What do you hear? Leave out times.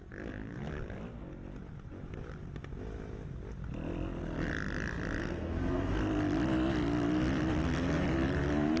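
Motocross bike engine revving hard and changing pitch as the throttle opens and closes, with wind rush on a helmet-mounted microphone.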